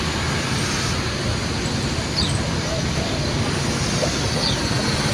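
Steady road traffic noise, with two short high chirps partway through.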